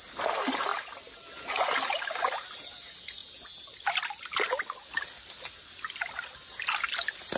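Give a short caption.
Water trickling and sloshing.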